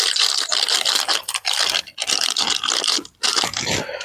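Crackly rustling and crinkling of a spice packet being handled as chicken kebab masala is added to the chicken, with brief pauses about two seconds in and near the end.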